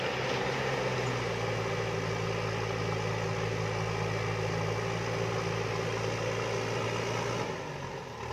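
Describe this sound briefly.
JCB backhoe loader's diesel engine working under load as the front bucket pushes earth, its pitch rising and falling with the throttle and the revs dropping briefly several times.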